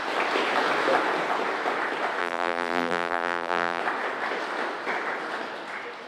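Audience applauding, starting abruptly and dying away over the last second or two.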